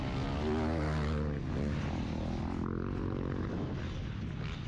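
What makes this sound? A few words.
dirt bike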